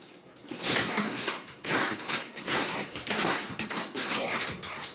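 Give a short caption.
Blue pit bull frantically chasing a laser dot over a wooden floor: claws scrabbling and clicking on the boards in bursts, with the dog whining, and quieter lulls between the dashes.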